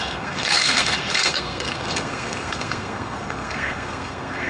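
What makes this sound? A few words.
duck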